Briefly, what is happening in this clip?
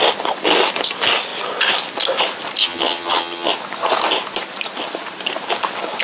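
Close-up crunching and chewing of Jagabee potato sticks.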